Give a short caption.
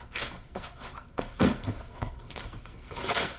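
Card packs in gold foil wrappers being pulled from a cardboard box and stacked by hand: irregular crinkling and rustling of foil and card, broken by sharp clicks and taps as the packs are set down.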